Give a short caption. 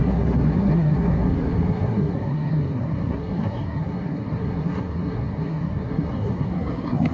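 Cummins ISC diesel engine of a 1999 NovaBus RTS transit bus heard from on board while driving.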